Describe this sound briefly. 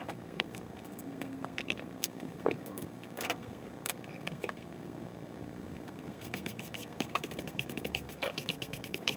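Workbench handling noise: tools and guitar parts being picked up, set down and slid across the bench, giving scattered scrapes, clicks and light knocks that come in busy clusters.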